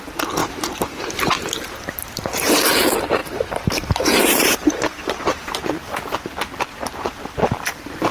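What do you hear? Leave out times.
Close-miked eating: chewing and biting of rice soup, kimchi and shrimp, with many small sharp clicks of chopsticks and a spoon against the bowls.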